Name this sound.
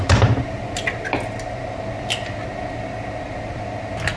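microwave oven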